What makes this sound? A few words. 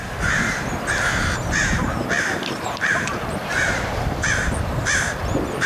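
bird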